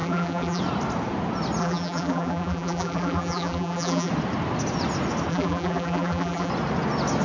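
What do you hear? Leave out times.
A flock of Japanese pied wagtails (white wagtail, Motacilla alba lugens) calling to one another at their communal roost, with many short, high, sharp calls in quick succession.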